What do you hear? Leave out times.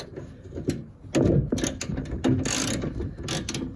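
Irregular metal clicks and clanks of solar-panel mounting hardware being worked on a roof-rack pipe as the panel is fastened down, with several louder knocks.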